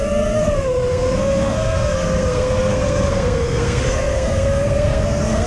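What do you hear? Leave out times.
Brushless motors and 5-inch tri-blade props of an FPV racing quadcopter whining as it flies, the pitch wavering with throttle changes over a low rumble.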